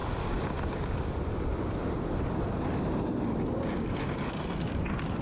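Wind buffeting the microphone over the steady rush of surf breaking on a cobble beach, with a few faint clacks of rounded stones shifting underfoot.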